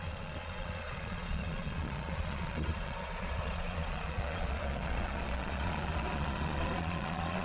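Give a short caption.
New Holland 8340 tractor engine running while it pulls a loaded grain trailer.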